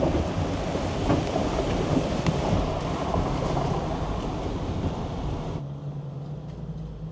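Jeep Wrangler's tyres splashing through a shallow rocky creek and rolling out onto wet gravel, heard up close at the wheel, with stones clicking and knocking under the tread. About six seconds in this gives way to the steady low hum of the engine heard inside the cab.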